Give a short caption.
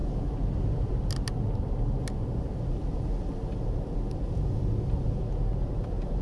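Blizzard wind and city street traffic, a steady rushing noise that changes at several cuts.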